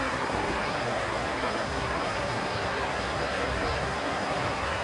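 Flowing floodwater rushing steadily, with a thin steady high tone above it and a few short falling chirps about halfway through.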